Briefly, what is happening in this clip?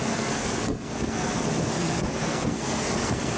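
Wind buffeting the microphone over the steady rush of the boat's churning wake, with the towing motorboat's engine droning as a faint steady hum underneath. Small knocks and gusts break through here and there.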